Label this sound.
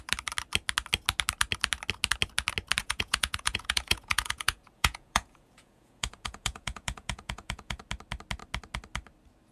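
mechanical keyboard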